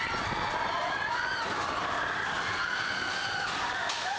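Riders on a mine-train roller coaster screaming, long held overlapping screams over the rumble of the ride, with a sharp crack near the end.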